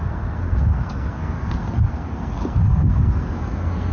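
Low, steady vehicle rumble, with a sharp click just after the start and a short thump about two seconds in.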